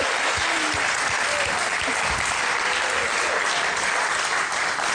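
Studio audience applauding, the clapping slowly dying down.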